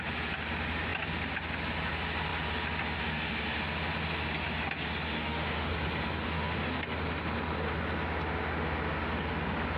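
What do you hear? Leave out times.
Diesel engine of a Volvo wheeled excavator running steadily close by, a constant low hum with no change in speed.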